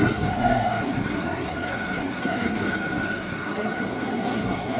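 Machinery of a high-pressure grinding roll (HPGR) grinding plant running: a steady mechanical rumble and hiss with a steady high-pitched whine on top.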